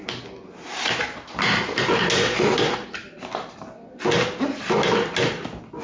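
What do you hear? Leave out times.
Paper and a cardboard box being handled.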